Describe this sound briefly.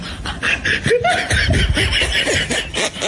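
People laughing.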